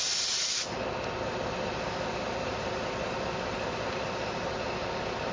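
A loud burst of compressed-air hiss from the train's air brakes, cutting off sharply about a second in. Then the DE 520 diesel-electric locomotive's engine runs steadily with a constant hum.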